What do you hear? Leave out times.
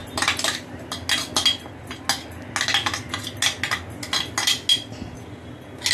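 A cooking utensil stirring crushed garlic and cumin in a pan of hot butter and oil, knocking and clinking against the pan many times at an uneven pace.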